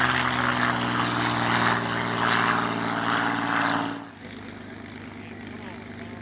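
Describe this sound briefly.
P-51 Mustang's Merlin V-12 engine idling steadily as it taxis.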